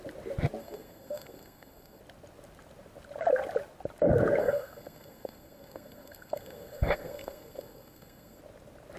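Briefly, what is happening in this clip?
Underwater sound of water gurgling and bubbling in two stretches, with a few sharp knocks over a faint steady hum.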